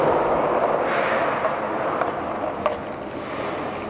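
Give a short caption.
Skateboard wheels rolling steadily on the smooth concrete floor of a covered car park, broken by a few sharp clacks of the board popping and landing tricks.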